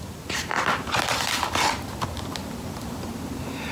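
A picture-book page being turned: a quick cluster of paper rustles and crinkles between about half a second and two seconds in.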